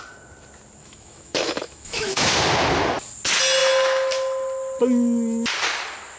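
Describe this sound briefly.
Gunshots on an outdoor firing range.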